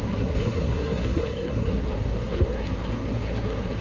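Small boat motor idling, a low steady rumble. A single short knock about two and a half seconds in.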